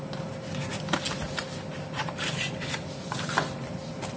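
Paper leaflets and cardboard from a smartphone box being handled: light rustling with scattered soft clicks.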